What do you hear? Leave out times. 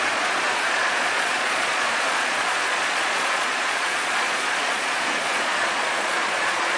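Several tinplate toy trains, Marx 1666 locomotives and a Canadian Pacific Jubilee tin lithograph set, running together on tubular three-rail track: a steady, unbroken running noise of wheels and motors.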